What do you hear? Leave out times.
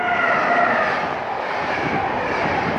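Trains passing close by at speed.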